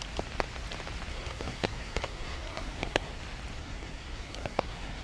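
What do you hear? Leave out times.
Steady rain falling, with frequent sharp ticks scattered through it.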